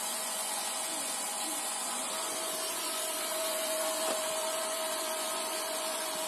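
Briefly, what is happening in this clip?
INGCO electric paint spray gun running steadily: its motor unit gives a constant whine, with the hiss of air and paint spraying from the gun's nozzle.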